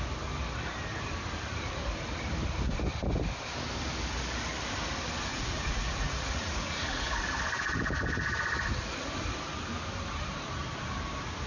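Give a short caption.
Steady rushing ambient noise with a few low thumps.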